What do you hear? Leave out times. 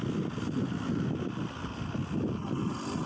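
The Lazer 25cc petrol engine and propeller of a large scale Chipmunk model aircraft running.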